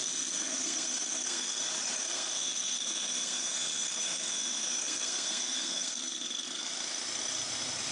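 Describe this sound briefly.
Electric hand mixer running steadily with a high whine, its beaters whisking stiff egg whites and a yolk in a glass bowl.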